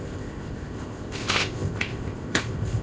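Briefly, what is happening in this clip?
Wax crayon rubbing on paper in steady, scratchy shading strokes as a sky is coloured in with the side of the crayon. A few sharp clicks come from crayons being picked up and set down on the table.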